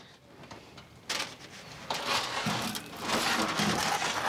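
Aluminium foil crinkling and a clay cazuela scraping as the foil-covered pot is dragged out of a wood-fired oven. The rustling and scraping start about a second in and go on in irregular bursts.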